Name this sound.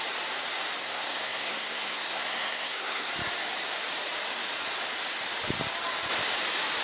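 waterfall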